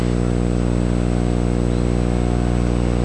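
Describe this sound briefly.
A steady low hum runs throughout.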